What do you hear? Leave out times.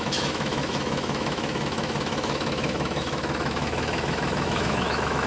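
Tractor engine idling steadily with a low, even engine note.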